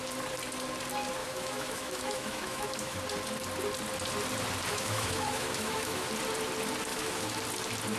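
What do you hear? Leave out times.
Steady rain falling, thick with small drop ticks and growing slowly louder, over a few held droning tones.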